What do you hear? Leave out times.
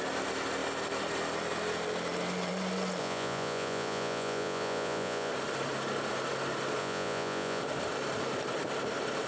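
Motorcycle engine running under way, with a steady rush of wind.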